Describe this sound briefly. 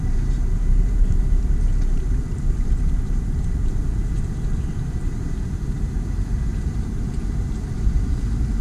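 Jeep Wrangler JL Rubicon engine running steadily with a low rumble.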